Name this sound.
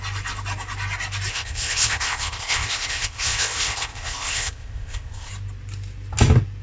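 glue bottle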